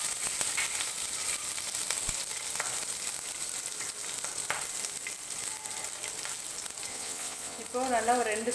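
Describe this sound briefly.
Hot oil sizzling steadily in a frying pan as a tempering of seeds, curry leaves, green chillies and sliced onion fries.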